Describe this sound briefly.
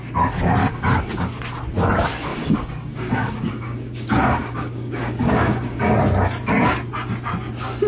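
An Alaskan Malamute and a Blue Bay Shepherd play-wrestling: irregular bursts of dog vocalising and scuffling.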